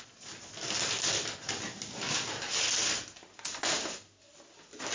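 Plastic wrapping rustling and crinkling in irregular surges as it is pulled off a pedestal fan's round base, with a few sharper crackles near the end as the base comes out of the cardboard box.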